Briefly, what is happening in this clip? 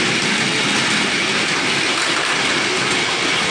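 Several battery-powered Plarail toy Shinkansen trains running together on blue plastic track: a steady whir of small motors and wheels rattling over the track, with sharp clicks here and there.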